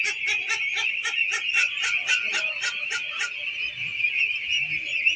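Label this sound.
duckling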